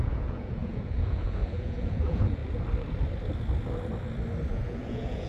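City street traffic: a steady, uneven low rumble of passing vehicles.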